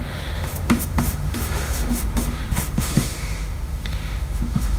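Fingertip rubbing aluminum polish across a bare aluminum snowmobile tunnel: faint rubbing strokes with scattered light, irregular ticks.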